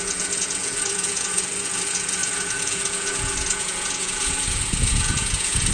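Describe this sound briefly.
Wood fire burning in the fireboxes of a traditional pottery kiln, with dense, fast crackling and popping.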